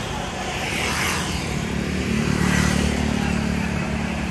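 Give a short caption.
Road traffic passing close by.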